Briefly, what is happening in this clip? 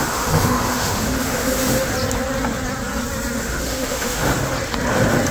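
Steady buzzing of a swarm of native Korean honeybees (Asian honeybees) that has just issued and is settling into a ball-shaped cluster, swelling briefly now and then.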